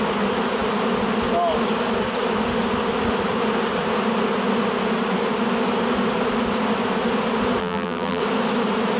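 A honeybee swarm in flight, a dense, steady buzzing hum of many bees around the hive box as the swarm is being hived.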